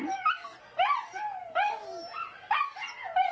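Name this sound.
dog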